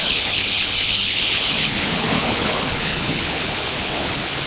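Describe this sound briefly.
Water jet from a car-wash hose wand spraying against a car's body and wheels.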